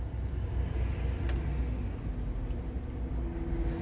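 FAW JH6 tractor unit's diesel engine running steadily as the truck drives on, heard from inside the cab as a low drone. There is one sharp click about a second in.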